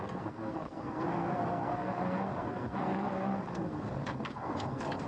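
Porsche 911 rally car's flat-six engine heard from inside the cockpit, running hard at speed with its pitch shifting up and down through the bends. A few short sharp clicks come a little after the middle.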